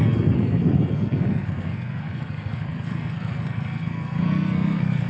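Motorcycle engines running at low road speed. The sound is louder for the first second and a half, quieter through the middle, and swells again briefly near the end.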